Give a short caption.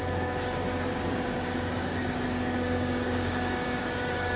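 Hydraulic power unit of a vertical clothes baler, an electric motor driving the pump, running with a steady hum and several steady tones.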